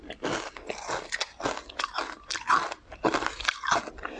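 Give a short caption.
Close-miked biting and chewing of a pink cake thickly coated in green powder: a dense, unbroken run of crisp crunching clicks.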